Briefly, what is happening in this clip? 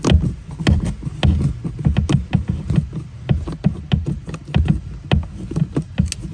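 A Phillips screwdriver tightening the mounting screw of a new blower motor resistor into the plastic heater housing.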